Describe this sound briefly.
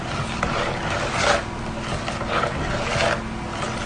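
A spatula stirring a thick, grainy body-scrub paste in a stainless steel bowl: irregular scraping and rasping strokes against the metal.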